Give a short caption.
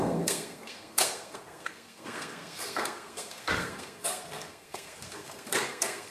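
Wooden chess pieces set down, slid and knocked on the board, and the chess clock struck after each move, in a fast, irregular run of clicks and knocks during blitz play.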